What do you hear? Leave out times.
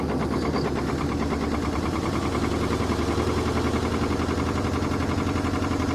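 International Scout 80's four-cylinder engine running after years of sitting, with an exhaust leak; it seems not to fire on all cylinders.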